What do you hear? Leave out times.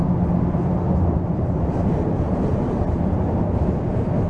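Old ex-Vienna tram running, heard from inside the cab: a steady rumble of steel wheels on rails.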